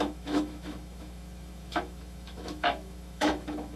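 Powder-coated metal chassis panels of a Caselabs Magnum SMH10 case knocking and clinking together by hand as the chassis top is fitted onto a side panel: about six short, irregular knocks, the loudest about three and a half seconds in.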